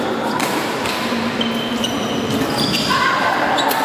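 Badminton rackets striking the shuttlecock, a sharp crack about half a second in and another near the end, with short squeaks of sneakers on the court floor between them, over the steady background noise of a large sports hall.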